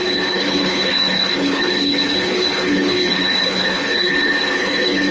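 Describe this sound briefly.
Upright vacuum cleaner running steadily on carpet, a constant motor hum with a steady high whine over the rush of air.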